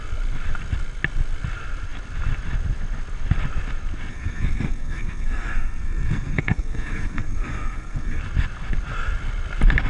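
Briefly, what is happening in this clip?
Framed Alaskan fat-tire mountain bike riding a dirt singletrack.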